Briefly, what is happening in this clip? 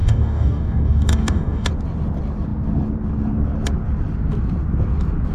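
Road traffic passing nearby: a steady low rumble with engine tones that rise and fall as cars go by, and scattered sharp clicks.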